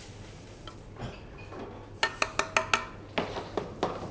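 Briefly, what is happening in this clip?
Metal spoon and stainless steel dishes.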